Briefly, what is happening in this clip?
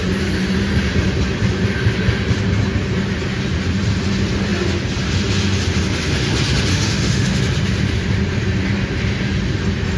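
Freight train of tank cars rolling past close by: a steady, loud rumble of steel wheels on the rails.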